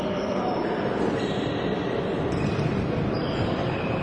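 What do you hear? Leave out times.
Floorball game in a sports hall: short high squeaks scattered through, a few sharp knocks, and voices calling over a steady din.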